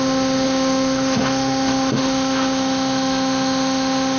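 Single-speed portable makeup airbrush compressor humming steadily while the airbrush is in use, with a couple of faint clicks about a second and two seconds in.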